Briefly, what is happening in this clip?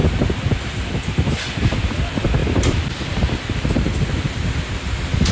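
Loud, noisy ambience of a busy kebab grill: indistinct background voices over a heavy low rumble, with a few sharp clicks and clatters.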